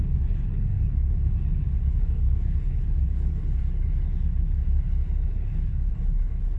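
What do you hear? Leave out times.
Canadian Pacific freight train of double-stacked containers rolling past a level crossing, a steady low rumble heard from inside a car.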